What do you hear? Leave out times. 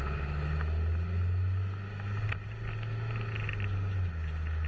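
Motor vehicle engine running at road speed with wind rushing over the microphone.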